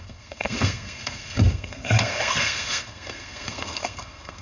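Bonnet release lever of a Volvo S40 being pulled, with dull clunks from the lever and latch: a small one under a second in, then two louder ones about one and a half and two seconds in.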